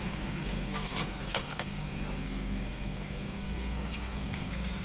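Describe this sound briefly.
Crickets chirping steadily: a continuous shrill high trill with a quick, even pulsing chirp beneath it. A few faint clicks from metal clutch plates being handled.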